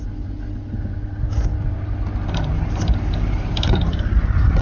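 Electric desk fan running up to speed with one blade deliberately weighted by a lump of Blu Tack, a low rumble and hum getting louder as it spins: the sound of an unbalanced fan rotor. A sharp knock about four seconds in.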